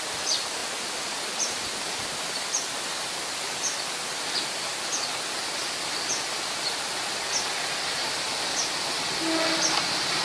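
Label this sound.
train horn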